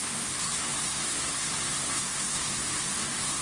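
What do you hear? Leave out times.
Small waterfall pouring over a rock ledge into a pool: a steady, even rush of falling water with a strong hiss.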